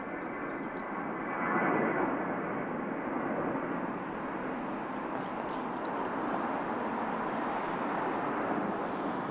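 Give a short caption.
Jet engines of an Airbus A321-231 (IAE V2500 turbofans) running as it departs.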